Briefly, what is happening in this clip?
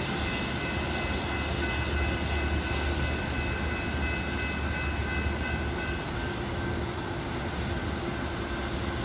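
Metra diesel-hauled commuter train running along the line: a steady rail rumble with a few high whining tones over it. The sound gradually fades as the train moves off.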